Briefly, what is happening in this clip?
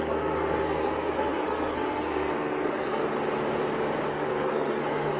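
Cessna 172's piston engine and propeller droning steadily in flight, heard inside the cabin.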